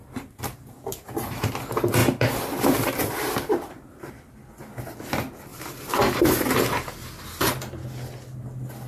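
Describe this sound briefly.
Packing tape on a cardboard shipping box being cut and torn open, in scattered bursts of scratching and ripping.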